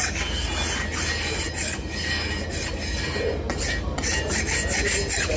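An iron teppan griddle being scraped clean by hand, a rasping scrape in repeated back-and-forth strokes.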